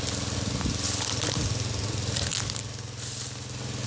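Small engine running steadily, with a few sharp crackling clicks and rustles at the start, about one and a half seconds in, and near two and a half seconds.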